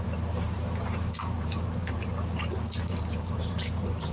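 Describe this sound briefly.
Wet chewing and scattered sharp mouth clicks at irregular intervals, from people eating saucy spicy chicken feet by hand, over a steady low hum.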